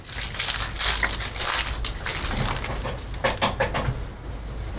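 Foil wrapper of a Panini Donruss basketball card pack crinkling and tearing as it is ripped open, in quick rustling bursts, heaviest in the first two seconds with a few more around three and a half seconds in.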